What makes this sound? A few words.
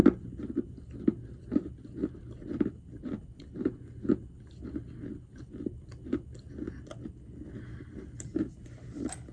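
chewing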